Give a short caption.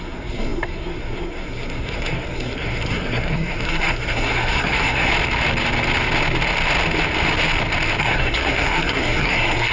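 Honda Gold Wing motorcycle pulling a trailer away from a stop and accelerating.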